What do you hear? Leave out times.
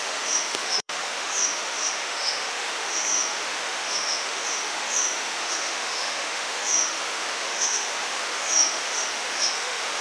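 Forest ambience.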